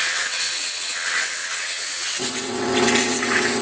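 Compressed air blasting from an air blow gun onto a chainsaw to blow the dirt off it: a loud, steady hiss, with a steady hum joining it about two and a half seconds in.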